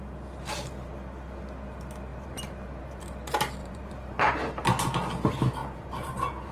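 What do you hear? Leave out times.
Scattered small clicks and metallic taps of hand tools on a camera circuit board during desoldering.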